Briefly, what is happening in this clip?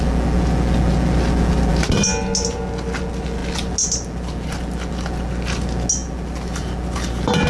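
A steady mechanical hum under hand-scraping of pumpkin pulp, broken by a few sharp knocks and light metallic clinks.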